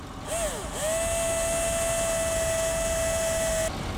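Cordless drill blipped briefly, then spun up to a steady high whine as its bit bores into the rubber tread of a run-flat car tyre, cutting off suddenly near the end.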